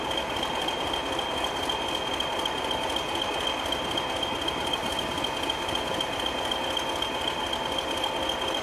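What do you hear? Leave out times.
British Rail diesel locomotive engine running steadily at idle.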